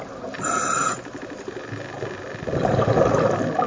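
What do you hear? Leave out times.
Scuba diver breathing through a regulator underwater.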